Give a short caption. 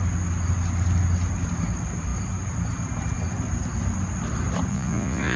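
Insects chirring steadily: a high, unbroken drone with a fast even pulse.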